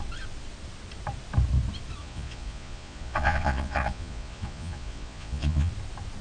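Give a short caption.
Cockatiels pecking at a seed dish close to the microphone: dull knocks and short sharp clicks of beaks picking and cracking seed.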